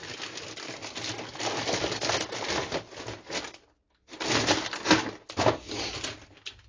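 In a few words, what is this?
plastic bag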